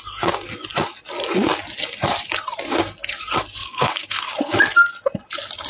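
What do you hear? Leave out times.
Ice being bitten and chewed.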